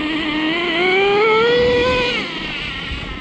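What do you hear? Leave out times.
Traxxas Slash RC truck's electric motor and gears whining.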